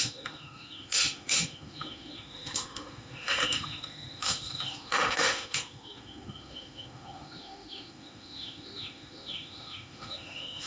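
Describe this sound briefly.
Irregular clicks and clattering knocks of objects being handled.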